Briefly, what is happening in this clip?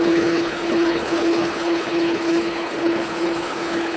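Airbus A330-300's General Electric CF6 turbofan engines running at taxi idle: a steady jet hum with one strong, even tone over a broad hiss.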